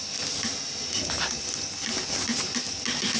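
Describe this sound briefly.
Wires being handled and twisted by hand and fitted into a small wooden switch box.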